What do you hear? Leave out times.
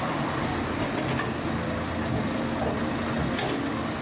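Caterpillar 323D tracked excavator's six-cylinder diesel engine running steadily under load while it digs, with a few sharp knocks now and then. Cars pass on the street in the foreground.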